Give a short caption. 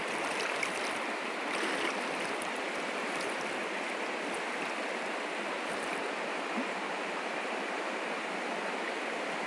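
Flowing river water making a steady, even noise.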